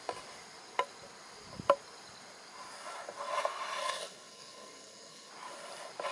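Cleaver chopping vegetables on a wooden board: sharp knocks of the blade on the wood, three in the first two seconds and one more near the end. In between, an insect buzzes past twice.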